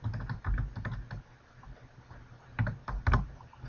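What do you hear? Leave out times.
Typing on a computer keyboard, keying in phone numbers: runs of quick keystrokes with short pauses between them.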